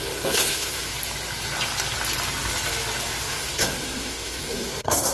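Potato fingers deep-frying in hot oil in a pan, a steady sizzle, with a few sharp clicks from stirring.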